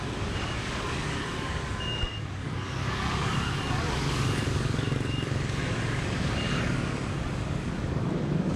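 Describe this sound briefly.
Busy street traffic: motorbike engines passing in a steady stream over a constant low rumble.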